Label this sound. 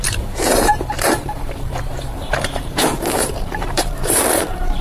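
slurping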